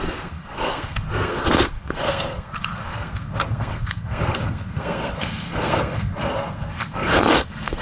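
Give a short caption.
A trapping tool chopping and scraping in wet, muddy soil as a trap bed is dug out: irregular crunches and scrapes with about half a dozen louder knocks spread through.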